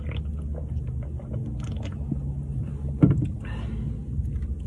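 Close mouth sounds of a person eating: sipping from an aluminium soda can, then chewing, with small clicks and a brief louder sound about three seconds in, over a steady low hum.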